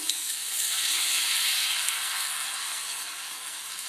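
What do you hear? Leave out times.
Chickpea cooking water poured into hot oil and fried onion-tomato masala in a frying pan, sizzling as it hits.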